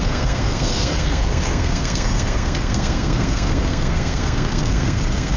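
Steady rain falling, with a few single drops ticking sharply now and then.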